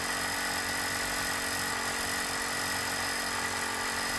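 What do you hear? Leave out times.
A small engine running at a steady speed with an even drone.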